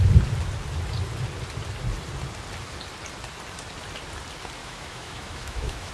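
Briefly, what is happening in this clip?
Rain falling steadily.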